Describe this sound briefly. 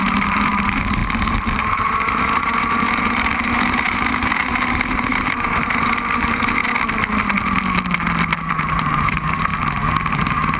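Racing kart engine running at speed, heard from on board, its pitch rising and falling several times as the kart accelerates out of corners and slows into the next.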